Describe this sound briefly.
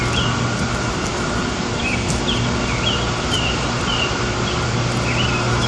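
Steady outdoor city hum, like distant traffic and air-conditioning units.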